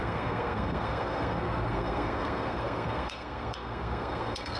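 A metal spoon clinking against a plate a few times: two single clinks a little past three seconds in and a quick cluster of clinks near the end, over a steady background hum.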